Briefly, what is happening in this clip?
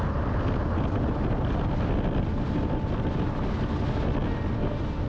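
Fat bike riding fast on a dirt forest track: a steady rumble from the wide tyres rolling over the ground, with wind buffeting the microphone.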